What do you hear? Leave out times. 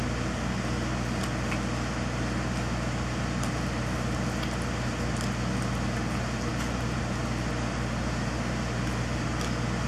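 Electrical transformer giving off a loud, steady, deep hum with a layer of noise over it.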